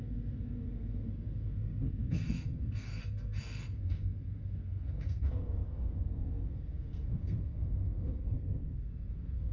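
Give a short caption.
Diesel multiple-unit train rumbling along while slowing for its stop, heard from the driver's cab.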